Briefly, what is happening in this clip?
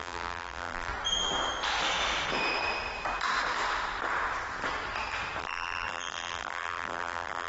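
Table tennis rallies: the ball clicking off the paddles and the table, each hit with a short high ping, in quick irregular runs broken by short pauses between points.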